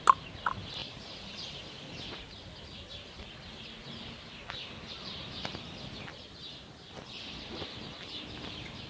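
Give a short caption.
Outdoor ambience of many small birds chirping steadily in the trees, high-pitched.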